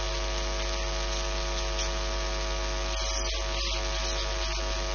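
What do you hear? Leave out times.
Steady electrical mains hum and buzz with a faint hiss and the odd light crackle.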